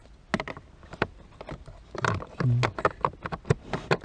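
Hard plastic clicking and knocking as a black plastic cabin-filter housing cover is handled and offered up into place, a string of sharp separate clicks with a brief hum of voice about halfway through.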